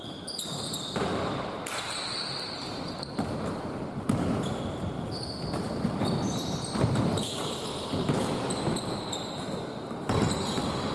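Basketball play on a hardwood court: the ball bouncing and knocking several times, mixed with short high squeaks of sneakers on the wooden floor.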